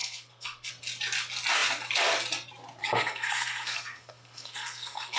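Plastic shrink wrap on a sealed trading-card box crinkling and crackling in irregular bursts as it is handled and torn open, loudest about two seconds in.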